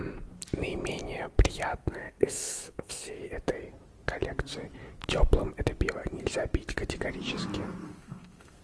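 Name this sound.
whispering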